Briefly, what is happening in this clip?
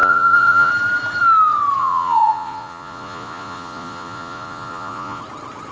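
Emergency vehicle siren.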